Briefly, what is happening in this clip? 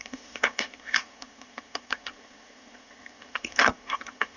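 Fingers and a small tool clicking and tapping on the plastic and metal parts of an opened Sony Walkman WM-BF44 cassette mechanism while a rubber drive belt is fitted.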